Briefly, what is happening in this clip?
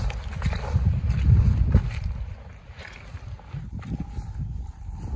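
Footsteps of snow boots squelching and stamping through wet mud, in an uneven walking rhythm.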